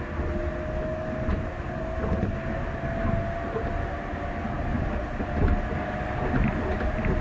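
Yamaman Yukarigaoka Line rubber-tyred people-mover train running along its concrete guideway, heard from the cab: a steady rumble from the running gear, with a whine that rises slowly in pitch and a few light knocks.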